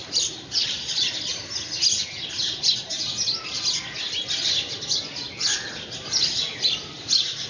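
A flock of many birds calling at once: a dense, continuous chatter of short, high chirps and squawks overlapping without pause.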